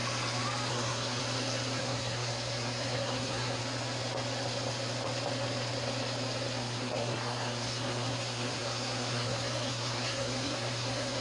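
A steady low mechanical hum under a hiss, with a few light clicks of a metal spoon against the pot and bowl as cooked rice is scooped into a pan of vegetables.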